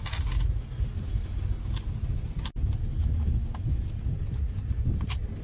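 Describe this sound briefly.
A few light plastic clicks and taps from a power plug being worked into a stiff plug adapter, over a steady low rumble.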